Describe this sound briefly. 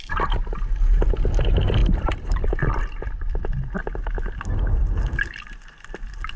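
Underwater sound picked up by a camera while freediving over a reef: water gurgling and sloshing past, with many small scattered clicks.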